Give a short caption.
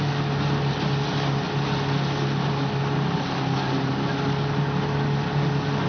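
Coaching launch's motor running at a steady speed, an even hum under a steady rushing hiss.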